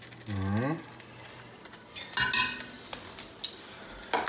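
Metal ladle clinking against metal cooking pots a few times, sharp ringing clinks about two and a half seconds in and again near the end. A short falling vocal sound comes about half a second in.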